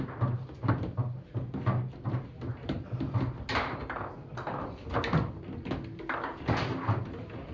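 Foosball table in play: irregular sharp knocks and clacks as the ball is struck by the rod men and hits the table, several a second with short pauses.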